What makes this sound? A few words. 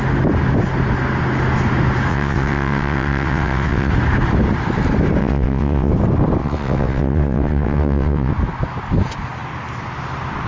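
wind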